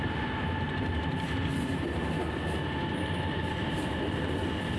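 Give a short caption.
Shanghai Metro Line 2 electric train moving alongside the platform: a steady whine over rumbling wheels on the rails.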